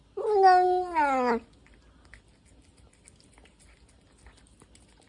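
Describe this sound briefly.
A domestic cat chewing wet cat food, with faint wet clicks and smacks throughout.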